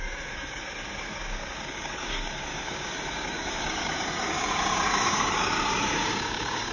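Radio-controlled 4x4 with a 2430 7200 kV brushless motor and upgraded reducer gearing driving on asphalt: a wavering motor-and-gear whine over tyre noise, with a few low thumps early on. The whine grows louder about three and a half to four and a half seconds in as the car comes close.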